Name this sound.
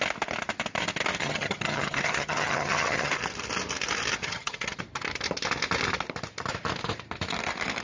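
firecrackers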